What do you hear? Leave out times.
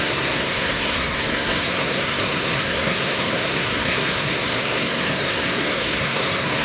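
Small waterfall: a brook spilling steadily over a low stone weir into a pool, a constant rushing and splashing of water.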